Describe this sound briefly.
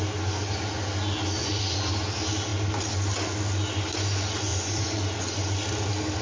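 A spatula scraping and tapping in a kadai as cut idli pieces are stirred into the onion-tomato masala, with irregular light clicks over a steady low hum.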